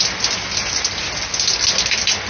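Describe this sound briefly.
Steady rain falling, a dense patter of many drops.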